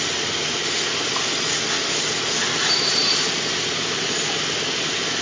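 Pressure washer spraying water onto a foam-covered car body: a steady hiss of spray.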